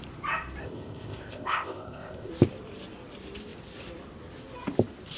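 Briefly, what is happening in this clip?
A dog barking in short yaps: single barks early on.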